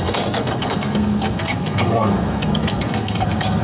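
Rapid small metal clicks and clinks, densest in the first second and scattered after, as steel bolts are set into a reverse-bucket bracket plate and started into their threads by hand.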